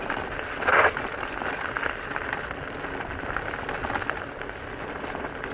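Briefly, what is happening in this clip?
Egret X electric scooter riding over gravel: the tyres crunch and rattle over the loose stones in a steady noisy stream.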